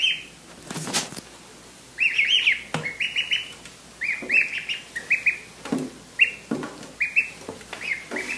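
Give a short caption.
Mallard duckling peeping: quick, high peeps in short runs of two to four, repeated over and over, the insistent crying the uploader says this duckling makes constantly. A few knocks come between the runs.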